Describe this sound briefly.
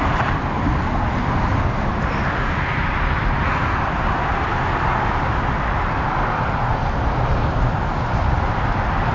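Steady low wind rumble on a GoPro's microphone while riding a road bike. Over it, a rushing road and traffic noise swells and fades several times as vehicles pass.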